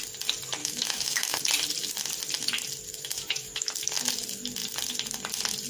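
Mustard seeds frying in hot oil in a clay pot: a fine sizzle with many quick, scattered pops as the seeds splutter, the stage of tempering when they are left to crackle before the tomatoes go in.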